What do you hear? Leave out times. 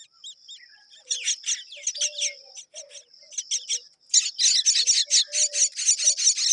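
Common myna nestlings begging in the nest.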